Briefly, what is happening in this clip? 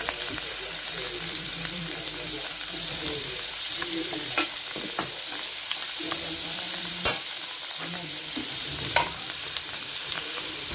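Garlic butter sizzling and frying in a hot stainless steel pan, with a metal spoon clicking and scraping against the pan as it is spread.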